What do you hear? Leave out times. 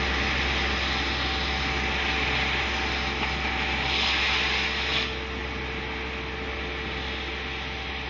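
Bucher Schoerling CityFant 6000 street vacuum sweeper running, its suction hose drawing air in with a steady rushing hiss over a low engine rumble and a steady whine.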